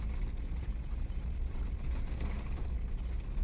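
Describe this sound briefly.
Car driving along a forest road: a steady low rumble of engine, tyres and wind noise.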